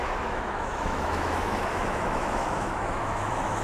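Steady traffic noise, cars on wet roads, with a low engine hum coming in about a second in and growing stronger near the end.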